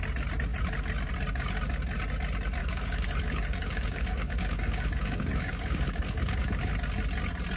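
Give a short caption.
Freshly overhauled Gen VI 454 (7.4 L) big-block V8 marine engine running steadily on a test stand after its first start-up, its wet exhaust hoses spraying cooling water.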